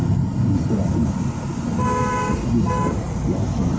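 Vehicle horn honking twice, a half-second toot and then a short one, over the steady road and engine rumble heard from inside a moving car.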